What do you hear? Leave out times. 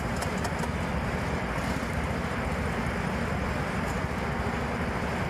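Steady, dense din of an indoor go-kart hall, with karts running and voices mixed in.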